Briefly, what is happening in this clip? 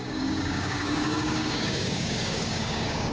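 Heavy trucks driving past: diesel engines running with tyre and road noise.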